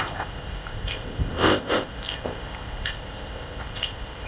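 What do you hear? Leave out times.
Close-up chewing of fried rice, with scattered clicks of a metal spoon against a glass bowl and the grill pan.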